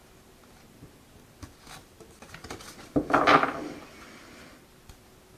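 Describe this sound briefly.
Tarot cards being flipped through by hand: card stock sliding and rubbing against card, with a few light taps.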